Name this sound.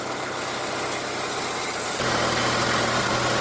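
tractor engine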